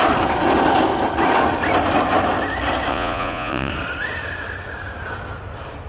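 Losi TEN-SCTE RC short course truck with a Leopard 2000KV brushless motor accelerating across a gravel driveway: tyres crunching and spraying gravel for the first couple of seconds, then a thin motor whine that fades as the truck drives away.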